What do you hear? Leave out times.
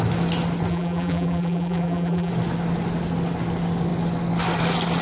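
Toor dal vada batter sizzling as it is dropped into hot oil in a frying pan.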